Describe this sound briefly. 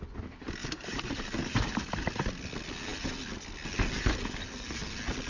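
Mountain bike rolling over rocky dirt singletrack: tyres crunching over rock and gravel, with frequent sharp knocks and rattles from the bike, over a constant low wind rumble on the handlebar camera's microphone.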